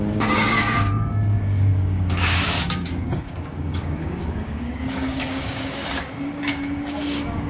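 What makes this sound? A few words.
garbage truck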